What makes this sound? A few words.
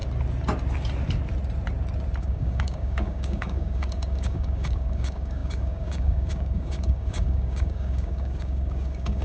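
trailer chain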